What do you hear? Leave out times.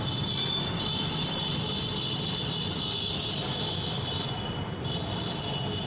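Steady background hum with a high-pitched whine running through it, from an unseen machine or from traffic. Knitting-needle clicks are not clearly heard.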